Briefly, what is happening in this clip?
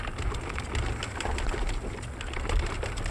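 Mountain bike riding fast down a dirt forest trail, heard from a camera on the bike: wind buffeting the microphone as a low pulsing rumble, tyres running over dirt and roots, and frequent sharp knocks and rattles from the bike over bumps.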